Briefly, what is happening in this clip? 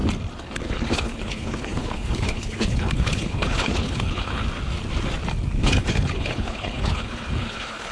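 Mountain bike riding over a rough dirt trail: a steady rumble of wind buffeting the microphone, with scattered sharp knocks and clacks from bumps along the way.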